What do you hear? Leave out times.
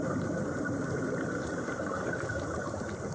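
Underwater noise picked up by a submerged camera: a steady hiss with irregular bubbling and crackle from scuba divers' exhaled air bubbles.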